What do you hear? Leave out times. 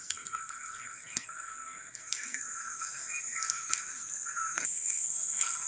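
Rural outdoor ambience.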